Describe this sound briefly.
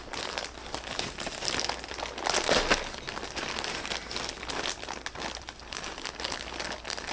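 Plastic mailer bag being crinkled and torn open by hand.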